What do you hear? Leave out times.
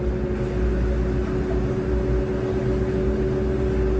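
LG washing machine running: its motor whine glides slowly up and down in pitch over a steady low hum.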